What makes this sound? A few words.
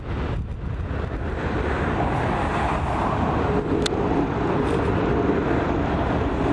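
jet airliner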